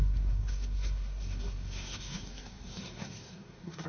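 A sheet of paper rustling as it is handled and lifted, over a low hum that fades away.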